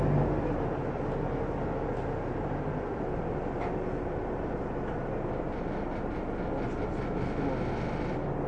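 VDL Citea SLFA 180 articulated bus idling at a standstill, its diesel heard as a steady hum and rumble inside the passenger cabin; the deepest part of the rumble eases about a second in.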